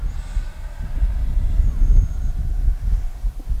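Uneven low rumble of wind buffeting the microphone, the loudest sound throughout. Under it is the faint, steady whine of a distant Arrows RC L-39 Albatros 50 mm electric ducted-fan jet flying on 4S power.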